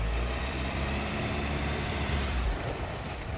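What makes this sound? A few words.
truck engine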